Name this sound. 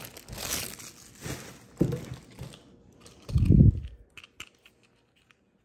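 plastic bag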